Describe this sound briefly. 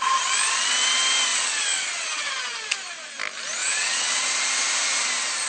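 Electric drill spinning an engine valve against its seat in short runs, each one speeding up and slowing down.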